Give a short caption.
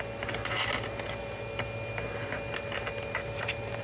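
Scattered light clicks and taps of plastic laptop parts being handled and pressed into place during reassembly, irregular and quiet, over a faint steady hum.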